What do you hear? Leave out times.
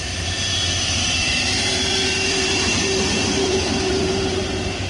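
Chrysler Turbine Car's gas turbine engine running as the car drives slowly past.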